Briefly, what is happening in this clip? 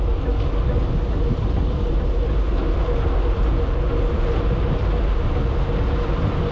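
Steady wind and road rumble from a moving ride, with a constant hum and no change in pace.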